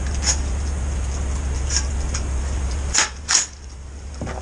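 Gunfire from a 10.5-inch-barrelled 300 Blackout pistol: two sharp, loud cracks about a third of a second apart, about three seconds in. A couple of faint clicks come before them.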